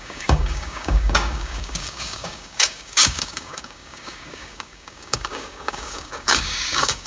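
Masking tape being handled for a car leather seat repair: a couple of low thumps about half a second in, then short sharp crackles and rips as the tape is pulled and torn, clustered near the end.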